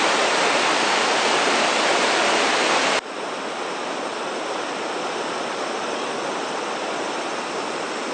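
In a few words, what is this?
hiss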